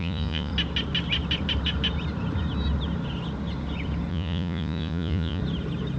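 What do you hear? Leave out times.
Ducklings peeping in short high chirps over a steady low rumble.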